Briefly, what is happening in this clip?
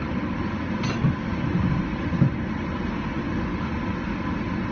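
A covered wok of vegetables cooking over a gas burner, with a steady rushing noise throughout.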